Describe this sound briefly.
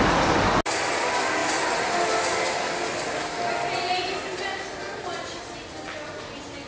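Steady noise of road traffic, cars and vans, passing close by on a city bridge's roadway.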